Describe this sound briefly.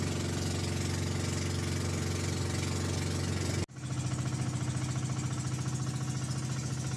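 Pump-boat engine running steadily and loudly as the outrigger boat moves along the river.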